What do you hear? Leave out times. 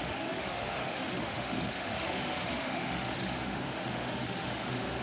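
De Havilland Dash 8-400 turboprop, its two Pratt & Whitney Canada PW150A engines and six-blade propellers running at low power, a steady drone with a low propeller hum.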